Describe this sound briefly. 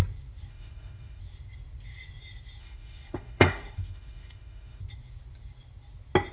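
Wooden rolling pin rolling out pastry dough on a countertop, with about six sharp knocks as the pin is handled, over a low steady hum.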